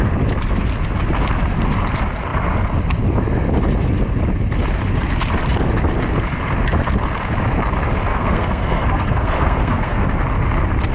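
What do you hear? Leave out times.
Wind buffeting the microphone during a fast mountain bike ride, over a steady rumble of tyres on dirt, with frequent clicks and rattles from the bike on rough ground.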